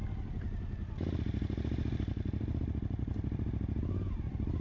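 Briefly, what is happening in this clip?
Motorcycle engine pulling at low speed through loose sand.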